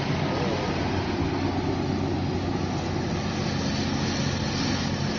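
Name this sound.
forestry machine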